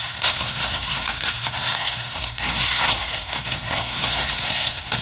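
Plastic wrapping crinkling and crackling as it is pulled and worked open by hand, with scattered sharp crackles throughout.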